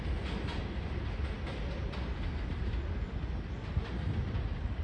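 R142 subway train running away along the elevated steel structure: a steady low rumble with occasional clacks of wheels over rail joints.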